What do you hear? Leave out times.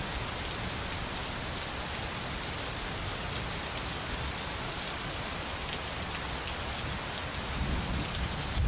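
Steady rain with rolls of thunder.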